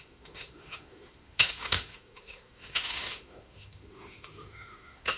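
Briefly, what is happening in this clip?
Slate cubes being cleaned: a run of short, irregular dry scratching and scraping strokes against the stone.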